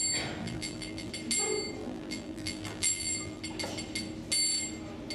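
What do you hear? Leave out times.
Small brass hand cymbals (kartals) struck lightly and irregularly, each strike ringing briefly at the same bright pitches, over a faint steady hum.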